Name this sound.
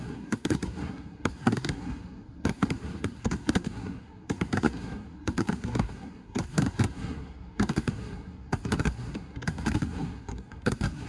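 fireworks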